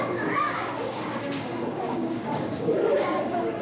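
Children's voices speaking on stage, heard from the back of a large hall.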